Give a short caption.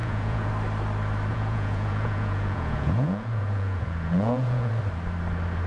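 Exhaust of a 2009 Mitsubishi Eclipse GT's 3.8-litre V6 under way: it accelerates through two gears.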